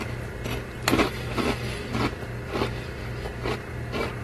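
A person chewing a mouthful of crunchy nacho-cheese corn twists, faint crunches about twice a second over a low steady hum.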